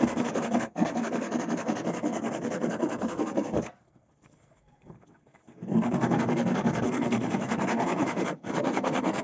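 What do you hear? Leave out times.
Handsaw cutting through a wooden door frame in rapid strokes: a steady rasping in three long bouts with short pauses between them. Before the sawing starts there is a quieter stretch of light taps and scratches.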